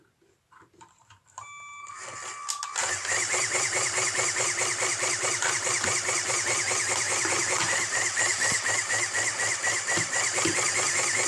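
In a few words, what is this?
pneumatic engine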